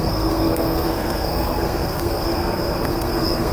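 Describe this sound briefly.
Crickets trilling steadily in the background, one continuous high-pitched note with a slight regular pulse.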